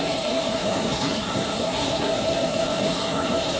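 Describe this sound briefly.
Automatic lamp wick making machine running.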